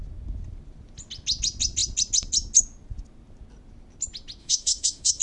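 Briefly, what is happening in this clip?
Fledgling European goldfinch giving begging calls while being hand-fed.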